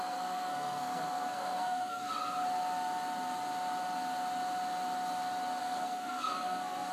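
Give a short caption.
CNC vertical machining center's end mill cutting a round metal workpiece: a steady high cutting whine over the hiss of the coolant mist spray.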